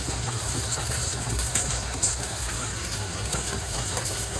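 Battered sheepshead pieces frying in hot oil: a steady sizzle with fine crackles, over a low steady hum.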